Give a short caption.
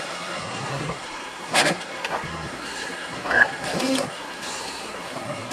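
CNC router axes moving in short stepper-motor bursts with clicks while the tool is touched off on a touch plate.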